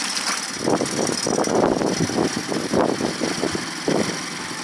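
2009 Mercury 8 hp four-stroke outboard motor running in a test barrel of water, with irregular louder surges about a second to three seconds in; it is judged to be running evenly.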